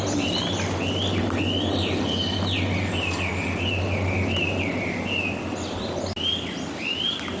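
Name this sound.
bird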